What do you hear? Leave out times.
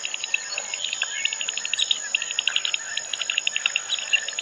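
Nature ambience of many small birds chirping and calling over a steady high insect drone.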